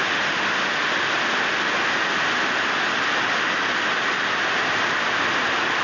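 Heavy downpour: rain making a loud, steady hiss that does not let up.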